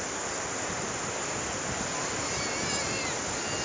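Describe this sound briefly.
Shallow sea surf washing and fizzing over the sand in a steady rush, with wind on the microphone.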